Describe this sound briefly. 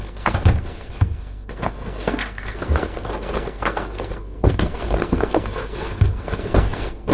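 Fabric stuff sacks and rolled camping gear rustling and crinkling as they are packed and pressed down into a hard plastic storage box, with scattered knocks and clicks of items and hands against the box's plastic sides.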